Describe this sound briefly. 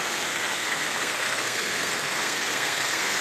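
Small waterfall pouring and splashing over rocks, a loud, steady rush of water heard close up.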